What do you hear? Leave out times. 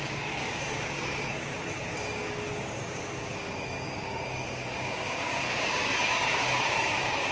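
Diesel bus engines running steadily, heard from inside a coach's cabin while it follows closely behind another bus whose exhaust note is part of the sound.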